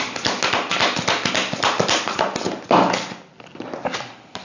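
A deck of oracle cards being shuffled by hand: a quick, irregular run of soft card taps and flicks. About three seconds in, a card is drawn and laid on the table, and the sound then falls much quieter.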